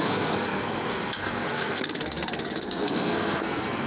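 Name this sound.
rammer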